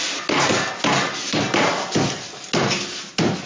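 Hands knocking and slapping on large Styrofoam blocks as they are pressed and seated onto each other: a series of sharp knocks, about two a second.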